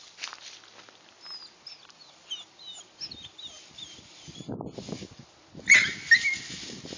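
Small birds chirping, then a chain-link fence rattling as a dog climbs it. About five and a half seconds in comes a sudden loud yelp as the dog touches the pet electric fence wire and gets a shock, and the fence goes on rattling after it.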